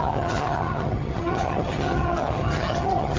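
Action-film soundtrack: voices in speech-like bursts over several sharp bangs and impacts.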